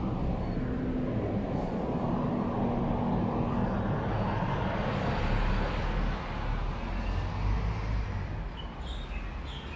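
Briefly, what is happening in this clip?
City road traffic running past.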